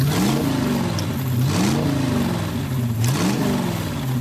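Revving engine sound for a toy Mars rover driven over grass, its pitch rising and falling three times, about every second and a half.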